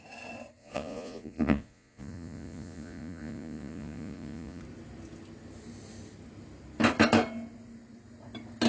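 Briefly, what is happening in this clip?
Cookware clanking and clinking.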